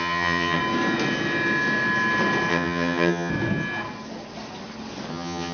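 Stockholm C20 metro train's door-closing warning, a steady tone of several high notes held for about four seconds. It ends as the doors shut with a dull thud, leaving the train's steady low hum.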